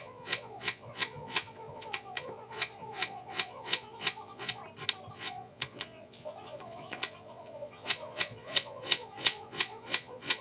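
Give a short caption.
Kitchen knife slicing eggplant on a plastic cutting board.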